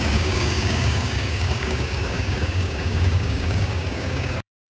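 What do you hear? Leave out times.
HO-scale model train (BB 25247 electric locomotive with a Bruhat coach set) running along the layout track: a steady whir and rumble of motor and wheels on the rails.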